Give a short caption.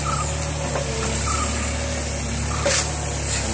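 Hitachi mini excavator's diesel engine running steadily while the hydraulics work the boom and bucket.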